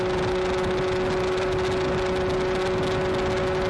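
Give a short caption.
Kawasaki KR-R 150's two-stroke single-cylinder engine at full throttle, pulling up through the gears.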